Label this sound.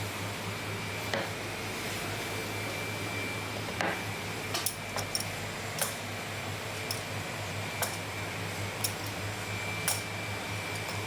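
bakery machinery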